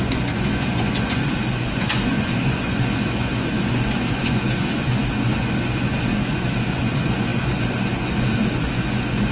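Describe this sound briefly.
Steady low room hum, like an air conditioner or fan running.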